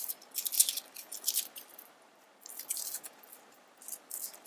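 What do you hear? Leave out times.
Dry papery skin of a small garlic clove crackling and crinkling as fingers peel it, in irregular bursts of dry crackles with short pauses between.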